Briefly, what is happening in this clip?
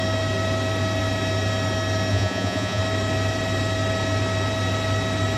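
A steady low hum, unchanging throughout, with several thin, steady higher tones above it.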